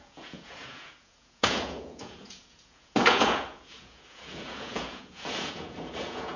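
Thin aluminum roofing sheet being handled after creasing: it flexes with two sudden sharp pops about one and a half and three seconds in, followed by softer rubbing and rattling of the sheet as it is pressed and moved.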